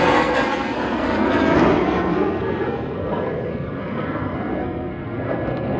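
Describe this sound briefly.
Military fighter jet on landing approach passing low overhead.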